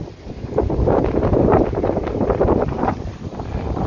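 Wind blowing across the microphone, coming in uneven gusts.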